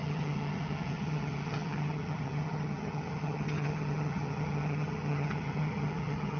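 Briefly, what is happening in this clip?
SANY SY365H Pro excavator's diesel engine running steadily under working load, with a high thin whine that rises and falls several times.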